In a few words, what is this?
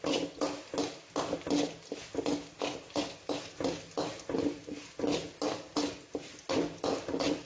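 stirring spoon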